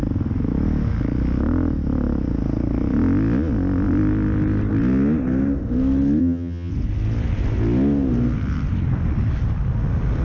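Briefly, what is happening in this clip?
Enduro motorcycle engine heard from on board, running loud under hard riding with the revs rising and falling over and over as the rider accelerates, backs off and changes gear on a muddy course.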